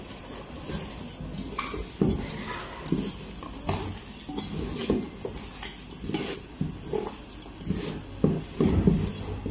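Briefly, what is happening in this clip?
A hand squishing and kneading mashed boiled potatoes with chopped onion and spices in an enamel pot. It makes faint, irregular soft squelches and light knocks against the pot.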